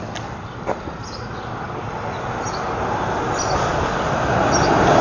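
Birds chirping in short high calls about once a second, while the noise of a passing vehicle grows steadily louder through the second half.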